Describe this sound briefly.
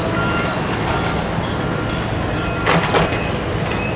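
Steady low rumble and hiss of engines running, from a taxiing Boeing 747 freighter's jet engines and the diesel machines of a road crew working alongside, with faint steady whining tones. About half a dozen sharp knocks and clanks from the machinery and work are scattered through it.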